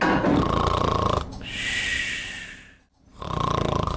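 A person voicing a snore for a sleeping character: a rasping snore in, then a long hissing breath out. After a brief pause, a second snore begins near the end.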